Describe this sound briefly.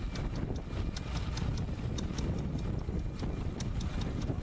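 Small stationary engine running steadily, its crank and connecting rod spinning in an open aluminium crankcase, with a rapid, even clatter of knocks.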